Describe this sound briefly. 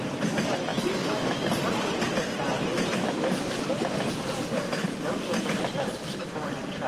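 Freight train of autorack cars rolling past close by, a steady loud rumble of steel wheels on rail with clickety-clack over the rail joints.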